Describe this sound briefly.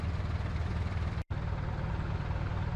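A motor vehicle engine idling steadily, its low hum even throughout.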